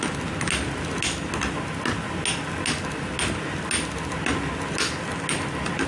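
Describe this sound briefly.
Two metal Beyblade spinning tops, Basalt Horogium 145WD and L-Drago Destroy F:S, battling.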